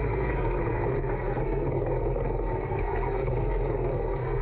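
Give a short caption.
Racing kart engine running at low, fairly steady revs while the kart slows down to pit-lane pace, heard close up from an onboard camera.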